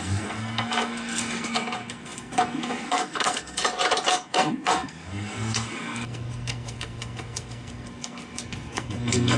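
Pliers clicking and clinking on the sheet metal of an oil burner's slotted flame-retention plate as its tabs are bent back: a run of irregular sharp clicks, thickest in the middle. A low steady hum comes in about six seconds in.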